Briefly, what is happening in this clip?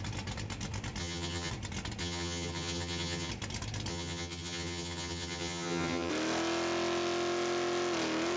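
Naturally aspirated drag-racing Ford Mustang engine. It rumbles at idle.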